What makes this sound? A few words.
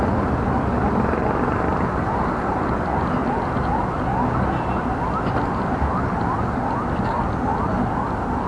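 siren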